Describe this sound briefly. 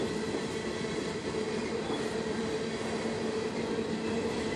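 Covered hopper cars of a Norfolk Southern grain train rolling steadily past: a continuous rumble of steel wheels on rail, with steady ringing tones above it.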